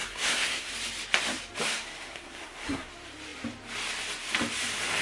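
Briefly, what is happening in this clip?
White protective wrapping rubbing and rustling as it is pulled off a subwoofer, in several surges of scraping noise with a few light knocks.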